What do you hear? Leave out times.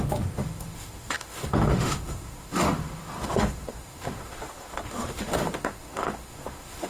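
Knocks, clanks and scrapes from a heavy truck tire and steel rim being worked off a spoke-wheel hub and rolled away.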